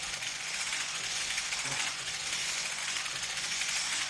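NZAK hand-cranked circular sock knitting machine being turned, its cylinder and ribber needles clicking in a steady, rapid metallic clatter as it knits ribbing.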